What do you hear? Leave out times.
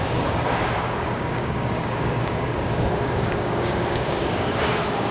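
Adco CTF-470V automatic tray former running: a steady mechanical drone and low hum from its motors and vacuum pump, with a few short sounds on top.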